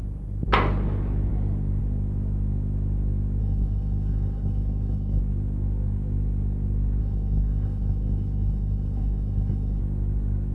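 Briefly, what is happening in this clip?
A steady low electrical hum.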